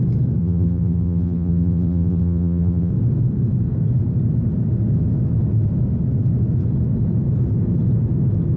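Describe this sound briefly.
Steady cabin drone of a Boeing 737-800 in flight, heard from a window seat beside the wing: its CFM56-7B turbofan engines and the rushing airflow.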